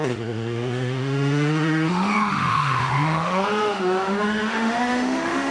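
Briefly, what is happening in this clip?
Rally car engines revving hard.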